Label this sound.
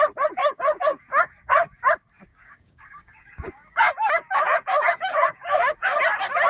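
puppy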